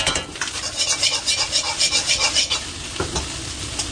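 Metal ladle stirring and scraping fried rice around a hot iron wok, with the rice sizzling. A quick run of scraping strokes comes first, then it settles to a steadier sizzle.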